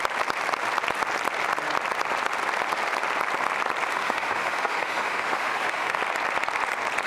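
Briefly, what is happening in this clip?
Audience applauding.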